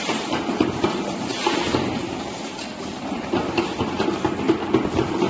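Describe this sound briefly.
Automatic bottle labelling machine running: a steady mechanical hum with frequent light clicks and knocks as the conveyor carries bottles through.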